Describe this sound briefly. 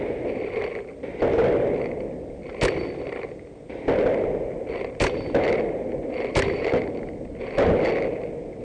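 Paintball markers firing.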